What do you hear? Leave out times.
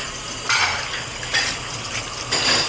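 Commercial dishwashing area: a steady low machine hum under dishes and cutlery clattering and water running.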